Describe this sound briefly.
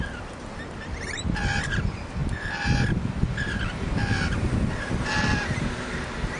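Lorikeets calling in short, harsh screeches, about a dozen spread through the stretch.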